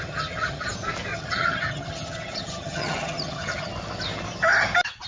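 Farmyard chickens clucking and calling faintly, with a louder call about four and a half seconds in; the sound then cuts off suddenly.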